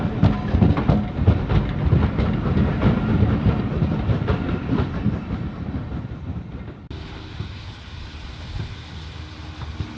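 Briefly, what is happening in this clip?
Passenger coaches of a steam-hauled train rolling past close by: a steady rumble with rapid clickety-clack of wheels over the rail joints.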